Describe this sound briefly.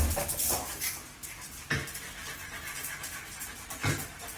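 Corgi panting while it trots about on a tile floor, with a few sharp knocks.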